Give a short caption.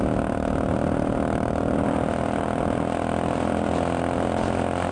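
Motorcycle engine running steadily at cruising speed, recorded from the rider's own bike.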